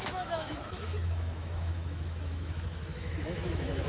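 A motor vehicle's engine running with a low steady hum that comes in about a second in, under faint voices.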